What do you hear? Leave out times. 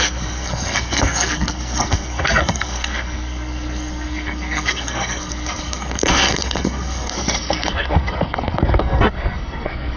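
A large dog breathing in huffs and scuffling as it mouths a kitten in rough play, coming in a few loud spells.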